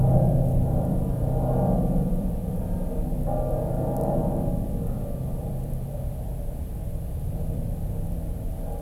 Voverynė, Lithuania, metallic bridge
strong wind. metallic bridge on a little lake. geophone on the bridge and electromagnetic antenna Priezor catching distant lightnings...